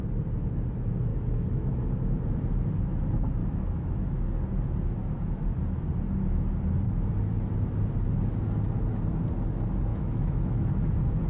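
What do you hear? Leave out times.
Inside the cabin of a 2020 BMW X5 xDrive40i cruising at highway speed: steady road and tyre noise with a low hum from its 3.0-litre six-cylinder engine.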